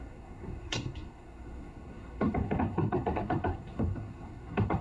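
Ratchet on the beam of an Ashford SampleIt rigid-heddle loom clicking as the beam is turned to wind on the warp: a quick run of clicks, about eight a second, from about two seconds in, and a second run near the end.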